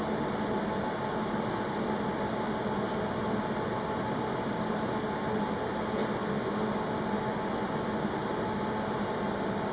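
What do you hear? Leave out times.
Steady mechanical hum with a constant hiss, unchanging throughout, with no bird calls.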